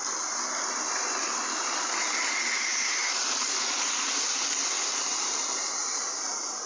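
Model railway train, a King class locomotive hauling a rake of coaches, running fast along the track past the microphone. Its motor and wheel noise grows to a peak about two and a half seconds in and then fades as it moves away.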